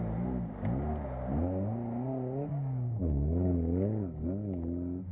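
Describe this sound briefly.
Lada Niva (VAZ-2121) four-cylinder engine revving up and down as the car crawls over a rough forest track.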